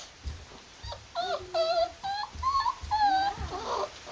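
Puppy whining in a quick string of short, high-pitched cries, with a few soft low thumps.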